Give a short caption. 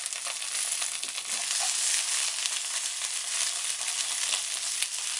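Cabbage rolls frying in a frying pan over a gas flame: a steady sizzle with scattered small crackles.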